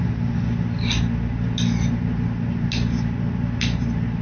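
A fork clinking lightly against a plate about five times, roughly a second apart, as a piece of soft bread loaf is cut, over a faint steady hum.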